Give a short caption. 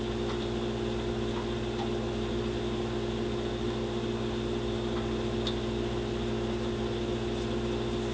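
A steady low electrical hum made of a few fixed tones.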